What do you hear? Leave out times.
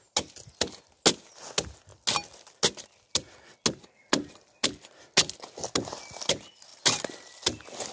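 Bark being stripped off a log with a hand tool.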